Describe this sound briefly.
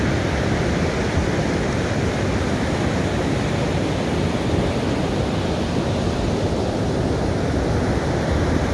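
Ocean surf breaking and washing up a sandy beach in a steady continuous rush, with wind buffeting the microphone.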